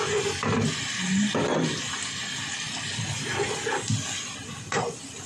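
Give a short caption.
Green chilies and other stir-fry ingredients sizzling in a granite-coated frying pan while a wooden spatula stirs them, with four sharp knocks of the spatula against the pan.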